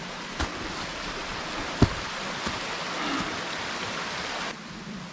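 Steady rush of running water from a forest stream or small waterfall, with a sharp click about one and a half seconds in. The rush drops suddenly to a quieter hiss near the end.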